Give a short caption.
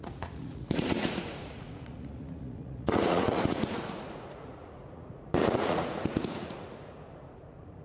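Loaded Gun 30-shot aerial firework cake firing.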